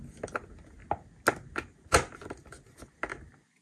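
A dozen or so irregular sharp clicks and light knocks of hand-work at a door frame, the loudest a little over two seconds in.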